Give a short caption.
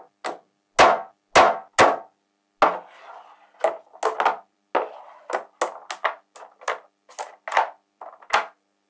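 Small magnetic balls clicking and clacking as sheets of them are laid down and snapped into place, with rattling scrapes as the balls shift against each other.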